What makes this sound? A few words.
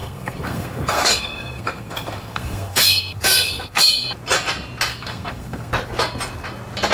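hammer on metal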